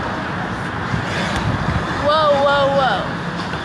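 A 10-inch quadcopter flying, its motors and propellers making a steady buzzing hum, with a short voice-like sound a little past halfway.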